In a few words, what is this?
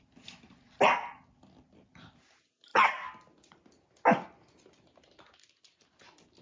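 dog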